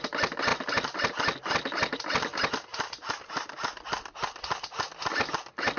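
Airsoft rifles firing a rapid run of sharp snapping shots, about six a second, with brief pauses between strings.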